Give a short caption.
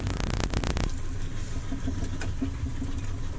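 A motor engine running steadily with a low rumble.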